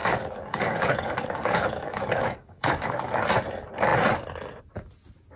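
Hand-cranked wooden automaton mechanism running: its wooden gears, snail cam and skew cam click and clack in a quick, irregular run, with a few louder knocks spaced a little under a second apart. The sound breaks off briefly partway through and dies away near the end.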